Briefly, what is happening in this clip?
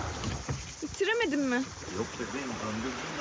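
Small open motorboat on the water.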